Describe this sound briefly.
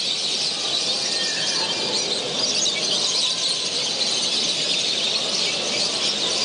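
Many caged songbirds, finches among them, chirping and singing all at once: a dense, unbroken chatter of short high calls over a low hall murmur.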